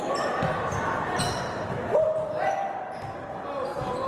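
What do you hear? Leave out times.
A basketball bouncing on a hardwood gym floor, in many short thuds through the clip, under the mixed voices and shouts of the crowd and players, echoing in a large gymnasium.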